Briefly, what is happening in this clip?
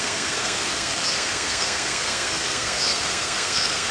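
Steady rush of water from the Ssang Falls, twin waterfalls in Mureung Valley, with birds chirping in short high calls over it throughout.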